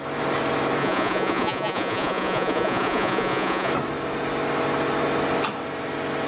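CNC metal-spinning lathe running, turning a 3 mm aluminium blank on its mould: a steady machine hum with a few short sharp clicks, the clearest about four seconds in and just before six seconds.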